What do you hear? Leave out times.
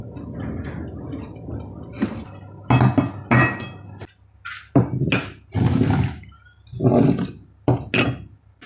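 Utensils and crockery clinking and scraping as a spoon works in a metal bowl of curry and rice is scooped from a rice cooker's pot onto a ceramic plate.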